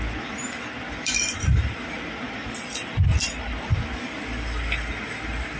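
Small plastic building-brick pieces set down on a tile floor: three short clicking clatters about one, three and three and a half seconds in, each with a soft thump.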